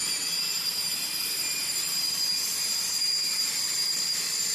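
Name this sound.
camera film motor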